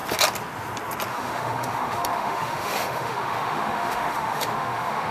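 Scattered light clicks and taps from working a laptop, with a short cluster about half a second in, over a steady room hum.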